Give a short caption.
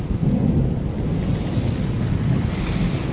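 Storm at sea: a deep, steady rumble of wind and rough waves, swelling and easing a little.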